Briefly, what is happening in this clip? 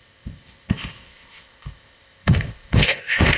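2x6 boards set and knocked into place on an OSB deck: a series of sharp wooden thunks.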